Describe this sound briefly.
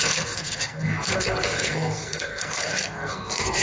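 Scissors snipping through paper, a quiet run of short, irregular cuts.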